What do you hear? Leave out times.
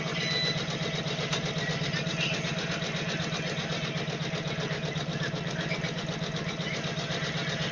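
Computerized embroidery machine stitching steadily: rapid, even needle strokes over a steady motor hum.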